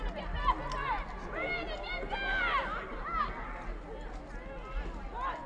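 Indistinct high voices shouting and calling out over one another across an outdoor soccer field, several short calls at a time with no clear words.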